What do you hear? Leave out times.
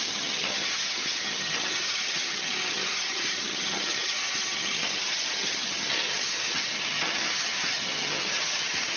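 Steady hiss like rushing air, with no clear rhythm or separate clacks, from a running Freemantle semi-automatic sleeving machine.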